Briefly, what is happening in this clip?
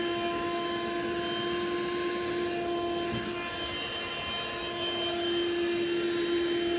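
Small bagless vacuum cleaner running steadily, its motor giving a constant whine that wavers slightly now and then.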